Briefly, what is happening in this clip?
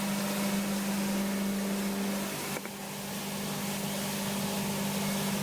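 Boat's engine running steadily, heard from inside the cabin: a loud, even drone with a strong low hum.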